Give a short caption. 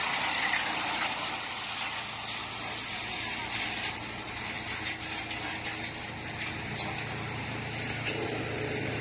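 BSR-HX400C wood chipper running and chipping wood.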